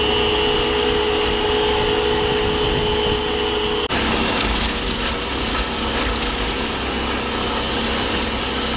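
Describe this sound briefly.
Plastic film agglomerator running.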